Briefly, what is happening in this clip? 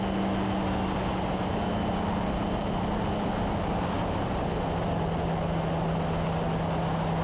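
Kolb Firefly ultralight's engine and propeller running steadily in flight, over a dense rush of wind noise.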